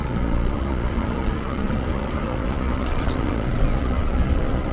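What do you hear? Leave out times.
High-speed catamaran passenger ferry passing close by, its engines running with a steady low drone over the churning of water in its wake.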